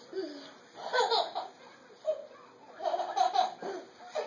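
A baby laughing in four or five short bursts.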